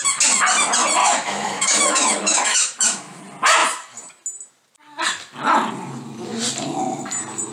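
Several miniature schnauzers barking and growling in rough play over stuffed toys. There is a quick run of barks, then a pause about halfway through, then growling with a few more barks.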